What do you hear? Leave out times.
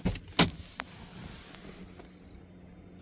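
Cabin sound of a Hyundai Sonata Hybrid driving slowly.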